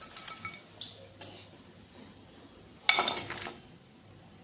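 Perforated steel skimmer clinking and scraping against an iron kadhai as fried pakoras are lifted out, with a louder half-second clatter about two and a half seconds in as they go onto a plate.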